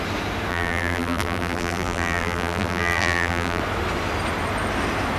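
A bird calling three times, in short calls about a second apart, over the steady low rumble of a Hitachi Class 800 train approaching slowly.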